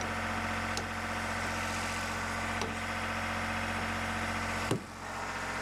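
An engine running steadily at an even speed, with a few light metal clicks and a sharper knock about four and a half seconds in, after which the drone dips briefly and comes back.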